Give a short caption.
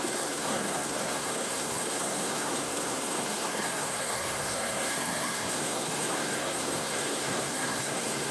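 Helicopter running on the ground with its rotor turning: a steady, loud rush of engine and rotor noise with a thin high whine over it.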